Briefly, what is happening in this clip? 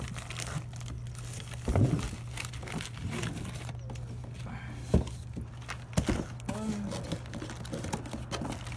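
Cardboard shipping box being opened by hand: packing tape peeled and ripped off, cardboard flaps and packing paper crinkling, with scattered sharp taps and knocks against the box.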